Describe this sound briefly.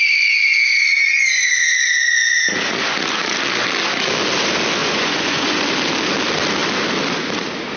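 Daytime fireworks fired from a flatbed trailer: rapid volleys of cracks and bangs.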